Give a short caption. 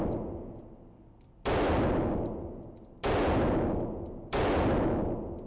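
Ten shots from a 9mm Staccato C2 Duo pistol firing Federal 115-grain full-metal-jacket rounds, each report ringing out in an indoor range.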